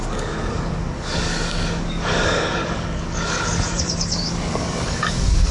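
A man breathing hard close to the microphone, short breaths about once a second. A quick run of small clicks comes a little past the middle, and a low bump near the end.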